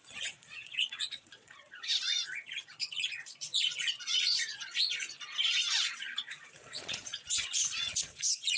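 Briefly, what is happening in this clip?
A flock of zebra finches and budgerigars calling over one another: a dense, continuous chatter of short high chirps.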